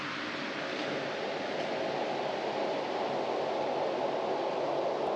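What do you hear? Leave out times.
Electric floor fan running steadily close by, blowing a loud even rush of air.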